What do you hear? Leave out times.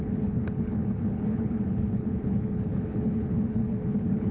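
Steady cabin noise inside a Boeing 787-9 airliner on descent: the even rush of airflow and its Rolls-Royce Trent 1000 engines, with a constant low hum underneath.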